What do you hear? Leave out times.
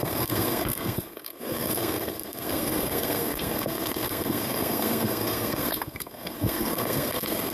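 Hand tools working the mounting bolt of a replacement rear shock absorber: scattered metallic clicks and scrapes as the bolt is tightened, over a steady hiss of rain. The sound cuts out briefly several times.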